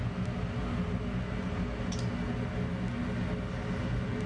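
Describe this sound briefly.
Steady machine hum made of several held low tones.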